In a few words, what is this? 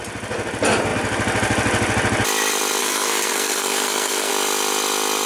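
band sawmill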